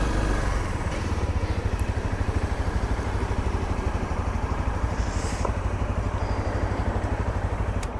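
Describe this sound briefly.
Honda CRF250L single-cylinder motorcycle engine running with wind rush on a helmet-mounted microphone, its note falling as the bike slows. It settles into a steady, evenly pulsing low run as the bike rolls slowly and stops.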